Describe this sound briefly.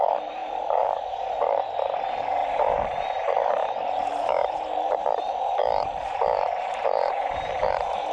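Dense chorus of many frogs calling together, a steady pulsing din, with a lower short note repeating again and again beneath it. A few dull low thumps sound now and then.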